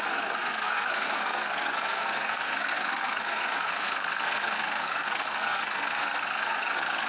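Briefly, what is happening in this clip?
Eurocopter EC145 twin-turbine helicopter running with its rotor turning, a loud steady noise.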